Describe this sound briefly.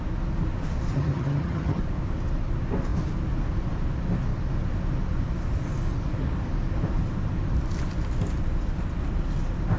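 Steady low rumble of a Northstar commuter train running.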